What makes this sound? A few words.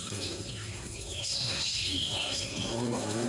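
lovebird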